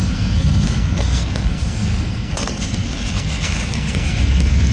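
Low, uneven rumble of wind on the microphone, with a few light clicks and taps.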